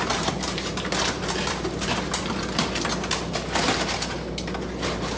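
Aluminium foil crinkling and rustling in irregular bursts as it is pulled open by hand, with a few sharper crackles.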